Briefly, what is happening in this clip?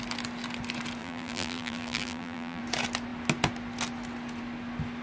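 Baseball trading cards being handled and flipped through by hand: irregular light clicks and snaps of card stock, over a steady low hum.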